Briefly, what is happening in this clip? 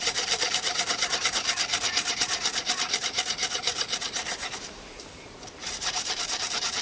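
Hand-drill friction fire: an elder spindle spun back and forth between the palms, grinding into a wooden hearth board with a fast, scratchy rubbing.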